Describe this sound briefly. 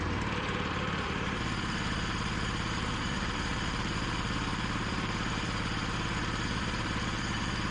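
The gasoline engine of a Woodland Mills portable bandsaw mill running steadily under load as the band blade cuts along a log.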